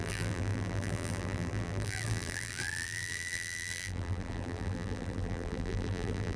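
Metal lathe running with a steady low hum. About two seconds in, a high squeal with hiss rises in pitch, holds for about two seconds and cuts off suddenly as the tool cuts the metal workpiece.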